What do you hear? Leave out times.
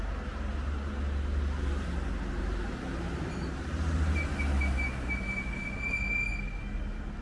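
Motor traffic on a city street: a steady low rumble that swells and fades as vehicles pass.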